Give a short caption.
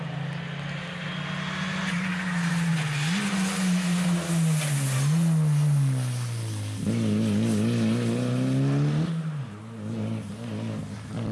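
A rally car's engine at full throttle, revving up and dropping sharply in pitch at each gear change as the car drives past on a rally stage.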